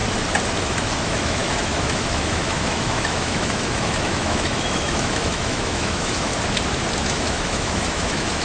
Urban Rain 02
Light rain recorded from an upstairs window facing an alley in an urban city environment.
field-recording, rain, storm, urban, weather